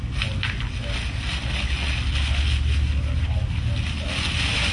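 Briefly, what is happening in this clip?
Sailcloth and paper backing rustling and crinkling as hands press and smooth them flat, over a low steady hum.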